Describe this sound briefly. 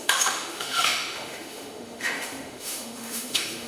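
Hard objects clattering and knocking together in a series of sharp clinks, like dishes: a plastic plate and baby feeding bottles being set down on a tile floor.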